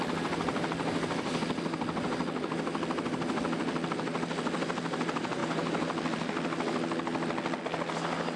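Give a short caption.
Light two-bladed turbine helicopter running close by.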